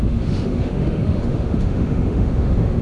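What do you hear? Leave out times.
Steady, loud wind rumble on the action camera's microphone from the airflow of a tandem paraglider in flight.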